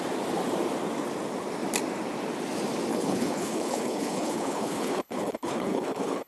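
Steady wash of sea waves on the shore, with a single sharp click about one and a half seconds in.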